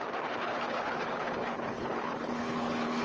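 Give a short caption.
Small outboard motor running steadily at speed, with rushing wind and water.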